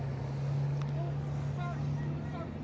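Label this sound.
car engine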